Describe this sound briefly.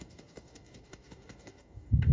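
Spice shaker being shaken over raw chicken breasts, a run of faint rattling ticks, with occasional clicks from metal kitchen tongs.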